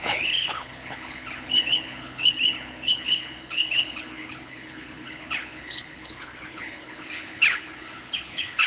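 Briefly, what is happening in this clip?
Wild birds chirping and calling: many short chirps, often in quick runs, mixed with brief high trills, over a quiet wetland background.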